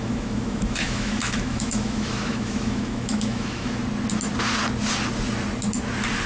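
Irregular sharp clicks and a few brief rustles, about a dozen in all, starting about half a second in, over a steady low hum.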